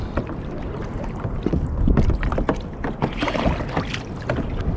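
Wind buffeting the microphone and choppy water slapping around a plastic sit-on-top kayak, with scattered knocks and taps on the hull, loudest about two seconds in.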